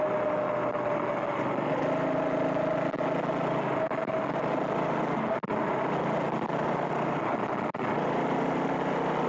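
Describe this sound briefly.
Small gas engine of a motorized bicycle running steadily while riding, a constant hum with a higher whine that wavers slightly in pitch.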